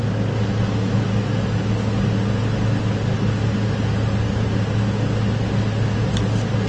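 Steady low hum with an even hiss, with two faint ticks shortly before the end.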